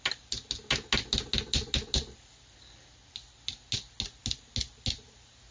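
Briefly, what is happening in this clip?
Edge of a small inked card tapped repeatedly onto glossy photo paper, stamping short lines of ink.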